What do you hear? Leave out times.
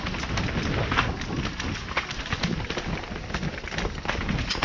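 Specialized Stumpjumper mountain bike descending fast over a rooty dirt trail: tyres rumbling over the ground, with frequent sharp clicks and rattles from the bike as it hits roots and bumps. Wind buffets the microphone throughout.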